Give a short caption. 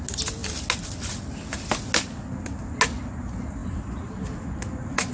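Half a dozen or so sharp clicks and snaps at irregular intervals.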